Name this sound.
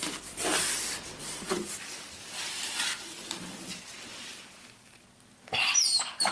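dog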